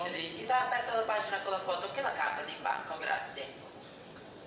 Terminal, Viale Galileo Galilei, Venezia VE, Italia - Venice Marco Polo
Venice Marco Polo Airport: flight announcement for Frankfurt.